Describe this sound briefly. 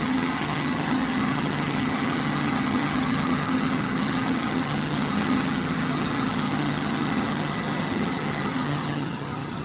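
Diesel engine of a 75-ton mobile crane running steadily while it lifts a load.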